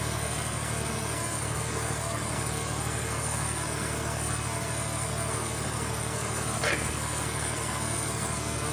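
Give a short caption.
Steady drone of a mobile car shell baler's engine-driven hydraulic power unit running while its grab crane handles scrap car bodies.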